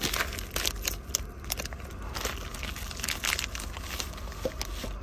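Plastic noodle packet crinkling and crackling in the hands as it is squeezed, with irregular crackles throughout.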